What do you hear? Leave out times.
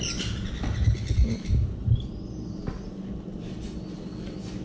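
Baby sun conures giving short high squawks.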